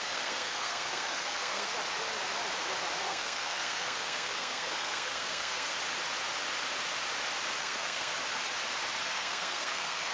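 Small waterfall running down a rock face and splashing into a pool, a steady rushing of water.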